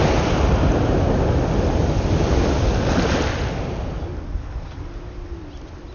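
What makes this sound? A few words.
wind and waves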